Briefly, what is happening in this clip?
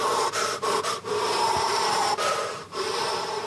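A man imitating the sound of the sea surf with his mouth: several breathy whooshing swells with short breaks between them.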